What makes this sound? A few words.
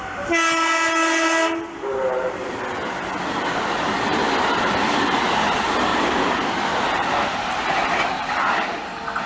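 train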